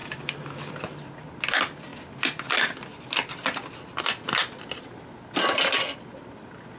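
Thin plastic sheet cracking and clicking as it is flexed along a scored circle, snapping a disc free: a string of sharp ticks over a few seconds, then a brief scraping rustle near the end.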